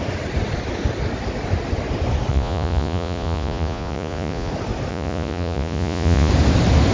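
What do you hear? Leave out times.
Steady rush of a mountain waterfall, Turgen's Bear Waterfall, with wind on the microphone adding a rumble.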